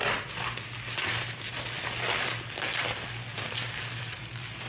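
Gift-box packaging crinkling and rustling in irregular bursts as a jar candle is lifted out and unwrapped.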